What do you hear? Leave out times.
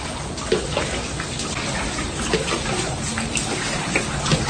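Floodwater splashing as it is scooped up off a tiled floor with a container, with scattered knocks and clicks.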